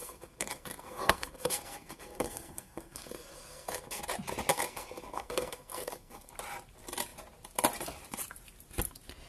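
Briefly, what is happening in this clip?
Scissors cutting thin card: many short, faint snips in irregular runs as tabs are cut into the corners of a scored box blank.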